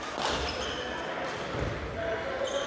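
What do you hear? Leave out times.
Badminton play in a sports hall: a few sharp racket strikes on the shuttlecock.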